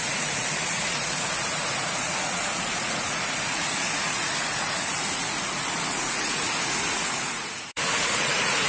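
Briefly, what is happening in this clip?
Steady rushing of water in a shallow, rocky forest creek.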